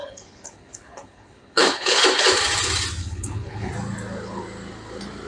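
A motorbike engine starts with a loud burst about one and a half seconds in, then runs with a low steady hum that slowly fades. A metal spoon clinks on a china plate near the end.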